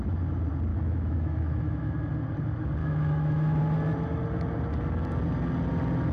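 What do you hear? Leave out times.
A car's engine with heavy road and wind noise, picked up by a bumper-mounted camera at speed.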